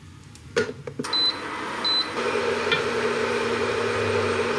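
Butter cubes dropping into a saucepan with a couple of knocks, then two short high beeps from a portable electric hob being switched on. The hob then runs with a steady hum and a light hiss.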